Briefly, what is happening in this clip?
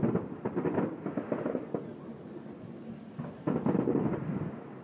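Distant fireworks shells bursting over the water in clusters of rapid bangs.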